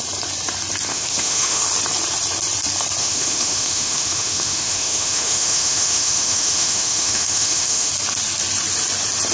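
Hot oil sizzling with scattered crackles and pops as besan-battered chicken pakoras are dropped in to deep-fry, the sizzle growing a little louder as more pieces go in.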